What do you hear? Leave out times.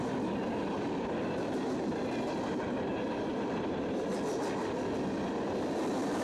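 A CSX freight train's hopper cars roll past at close range and at speed, making a loud, steady rumble, with the wheels clacking over the rail joints again and again.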